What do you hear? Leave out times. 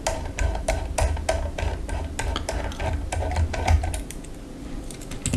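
A small Phillips screw being unscrewed with a precision screwdriver from the base of a Blue Yeti microphone.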